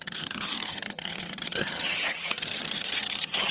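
Red release liner being peeled off the double-sided adhesive tape on the back of an LED light strip: a steady, fine crackling rasp made of many tiny ticks, with a brief let-up partway through.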